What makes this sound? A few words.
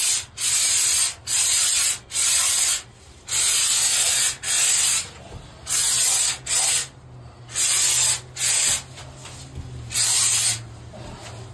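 spray foam gun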